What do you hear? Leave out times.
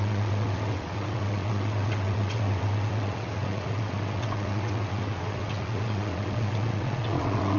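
A steady low mechanical hum with an even rushing noise, like a running motor or fan.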